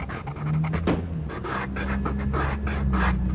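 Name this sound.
pencil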